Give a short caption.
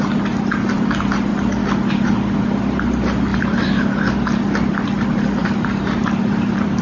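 Close-up eating sounds: soft chewing of squid and rice, with small scattered clicks of fingers working food on a plate, over a steady low hum.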